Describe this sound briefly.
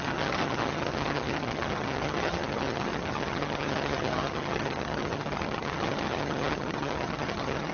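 Steady road and wind noise of a moving vehicle, even and unbroken.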